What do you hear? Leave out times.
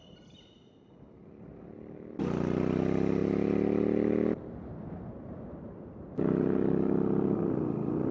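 Motorcycle engine revving in two loud stretches over wind noise.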